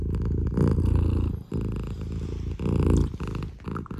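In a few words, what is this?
cat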